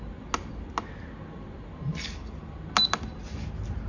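Control buttons on an electric natto maker being pressed: a few light clicks. About three seconds in comes a louder click with a short high beep from the machine as the steaming programme is selected.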